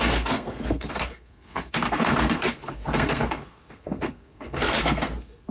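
Paper shopping bags rustling and crinkling as they are picked up and handled, in several bursts.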